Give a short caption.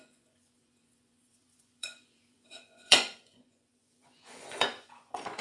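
China bowl clinking against a stainless steel pot as chopped onion is scraped out of it by hand.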